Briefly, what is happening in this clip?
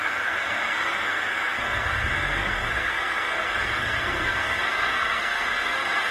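Steady rushing hiss of water streaming past an underwater GoPro housing on a towed scallop dredge.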